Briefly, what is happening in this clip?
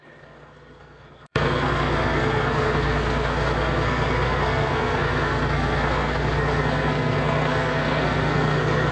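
The fishing boat's engine-driven machinery.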